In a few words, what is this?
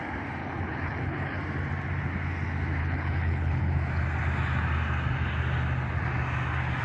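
jet airliner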